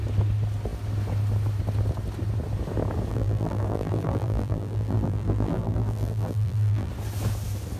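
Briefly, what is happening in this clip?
Wind buffeting the microphone in uneven gusts over the steady low drone of a chase boat's motor, with the rush of water.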